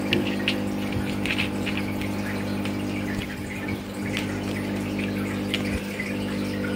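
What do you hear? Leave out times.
Aquarium water bubbling and trickling with small drips, over the steady low hum of the tank's pump. A few sharper ticks stand out here and there.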